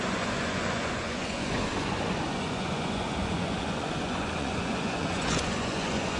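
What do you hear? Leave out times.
Steady rush of flowing river water, with a few faint clicks now and then.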